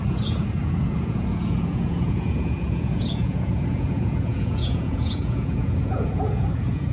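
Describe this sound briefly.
Outdoor background: a steady low rumble like distant traffic, with a few faint, short high chirps.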